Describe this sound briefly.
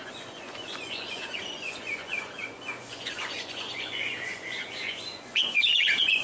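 Caged red-whiskered bulbuls singing.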